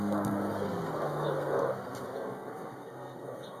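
A steady engine hum, like a passing vehicle, drops in pitch about a second in and fades away.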